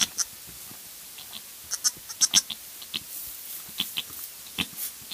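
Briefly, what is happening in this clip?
Pygora doe licking her newborn kid clean: a scattered string of short wet licking and smacking sounds, with a few soft low calls from the goats.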